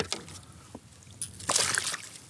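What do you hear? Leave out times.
A smallmouth bass thrashing in a landing net at the water's surface beside a kayak, in two bouts of splashing.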